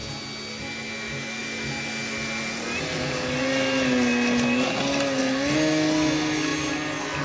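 Motor of a radio-controlled model Caudron C366 Atalante running during its takeoff roll on grass, a steady whine that rises in pitch about two and a half seconds in and again near the end as the throttle goes up.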